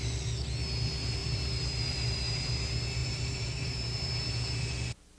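Small electric drive motors of the JPL Nano Rover whirring steadily, a thin high whine over a low hum. The sound cuts off suddenly about half a second before the end.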